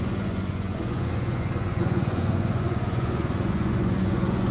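Go-kart's small engine running under way, a steady buzzing drone that gets louder about two seconds in as the kart picks up.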